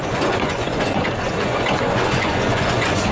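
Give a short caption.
Steam locomotive Spreewald under way.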